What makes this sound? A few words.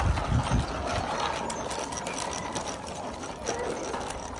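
ride-on toy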